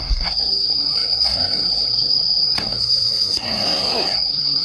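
Crickets chirping in a steady high trill. About three and a half seconds in come a sharp click and a short scratchy hiss, as a flame is struck to light an oil lantern.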